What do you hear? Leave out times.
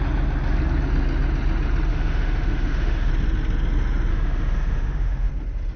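Heavy diesel engine of earthmoving machinery running under shifting load.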